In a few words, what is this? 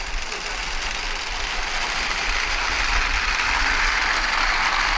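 dolly casters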